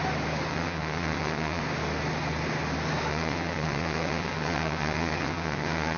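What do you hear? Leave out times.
ALCO diesel-electric locomotive's engine running with a steady low hum under a loud, even rushing noise as the locomotive rolls slowly forward.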